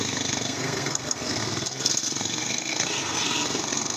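A motorcycle engine running close by amid street traffic, over the hiss of potatoes deep-frying in vats of oil. A couple of short metallic clicks come from the wire fry baskets.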